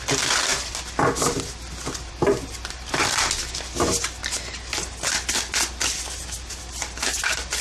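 A deck of tarot cards being shuffled by hand: irregular soft snaps and flicks of the card edges, the sharpest about three seconds in.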